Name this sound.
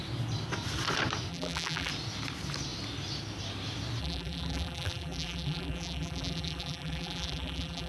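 paper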